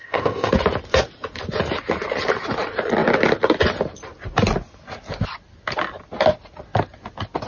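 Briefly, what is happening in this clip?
Packing tape being picked at and torn off a cardboard mailing box, with crinkling and scraping of cardboard in irregular bursts.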